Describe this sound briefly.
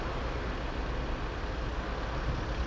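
Road traffic noise in slow-moving town traffic: a steady low engine rumble with road noise.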